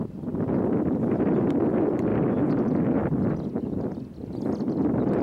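Wind buffeting the camera's microphone: a dense, loud noise that dips briefly near the start and about four seconds in.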